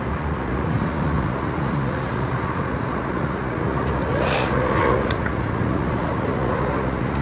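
Steady low outdoor background rumble, with a brief hiss about halfway through and a few faint clicks.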